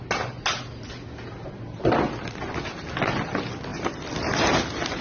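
A few light clicks and knocks of objects being handled, then a plastic bag rustling near the end.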